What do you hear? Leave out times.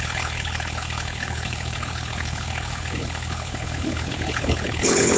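Swaraj 744 FE tractor's diesel engine running steadily while driving a wheat thresher, with a few knocks.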